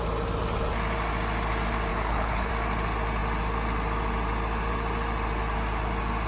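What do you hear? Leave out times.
Diesel engines of a JCB 3DX backhoe loader and a Swaraj 744 FE tractor idling steadily.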